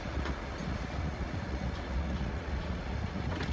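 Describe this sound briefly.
Kubota U35 mini excavator's diesel engine running steadily as its arm lifts the truck's steel loading ramps.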